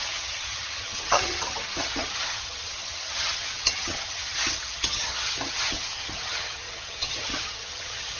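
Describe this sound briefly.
Chowmein noodles and vegetables sizzling in a hot metal kadhai while a slotted metal spatula tosses them.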